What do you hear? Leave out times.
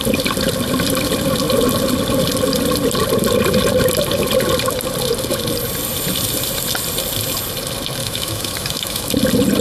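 Scuba diver breathing through a regulator underwater: a hiss on each inhale.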